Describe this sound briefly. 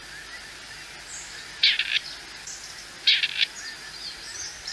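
Grey partridge calling.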